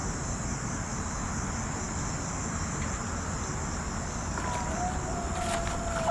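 Steady high-pitched chorus of crickets over a low rumble. Near the end a short thin whistle-like note rises briefly.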